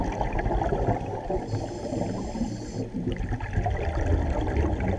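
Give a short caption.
Underwater sound from a scuba diver's camera: bubbling, crackling water noise from the diver's regulator.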